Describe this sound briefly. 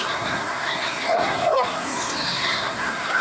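Wildfowl calling: many short duck and goose calls overlapping throughout.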